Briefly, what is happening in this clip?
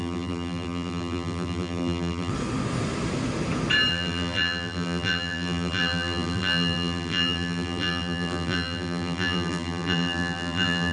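NJ Transit ALP-46A electric locomotive and its coaches passing over a grade crossing, with a steady low rumble of wheels on the rails.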